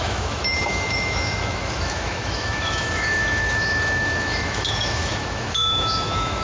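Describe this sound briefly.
Chimes ringing.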